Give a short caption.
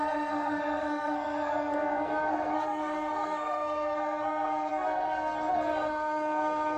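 Several plastic vuvuzela-style horns blown in long steady notes at different pitches, over a shouting crowd.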